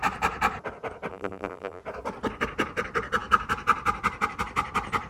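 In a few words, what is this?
dog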